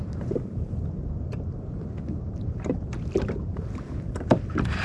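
Water lapping against a fishing kayak's hull, with scattered light knocks and clicks over a low wind rumble on the microphone, and a short rush of hissing noise near the end.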